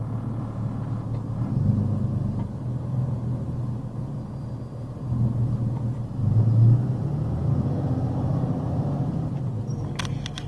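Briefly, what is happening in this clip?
Box truck's engine and road noise heard from inside the cab.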